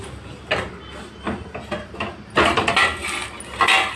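Stainless steel pot and its steel bowl lid being handled: a few light knocks, then louder metal clanks with a brief ringing about two and a half seconds in and again near the end.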